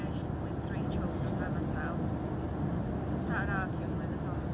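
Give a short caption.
Jet airliner cabin noise: a loud, steady roar of engines and airflow with no breaks. A woman's voice is talking underneath it, largely drowned out.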